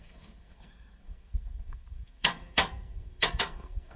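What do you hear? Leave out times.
Torque wrench and socket on the gooseneck hitch frame bolts: sharp metallic clicks and clanks with a short ring, a dozen or so spaced irregularly and often in pairs, as the fasteners are brought to final torque.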